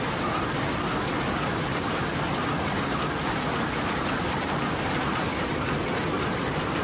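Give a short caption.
Weaving looms in a jute mill running together, making jute sacking: a dense, steady mechanical clatter of many machines at once.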